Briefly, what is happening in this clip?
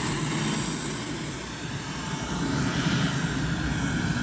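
Boeing 747-400ERF freighter's turbines running on the ground: a loud, steady whine over a low rumble.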